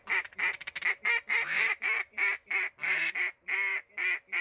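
Duck call blown in a long string of loud, nasal quacks: a run of quick short notes about a second in, then steadier quacks about three a second. The calling stops just before the end.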